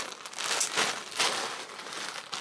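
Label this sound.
plastic bag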